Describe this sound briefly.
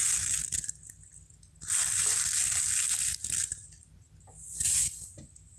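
Handling noise: about five short bursts of scratchy rustling as hands move a resin figurine about on an artificial grass mat.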